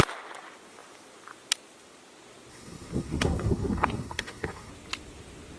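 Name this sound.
pistol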